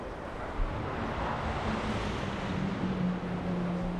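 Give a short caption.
Road traffic: a car passing.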